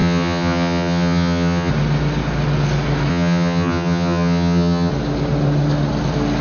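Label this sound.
riding mower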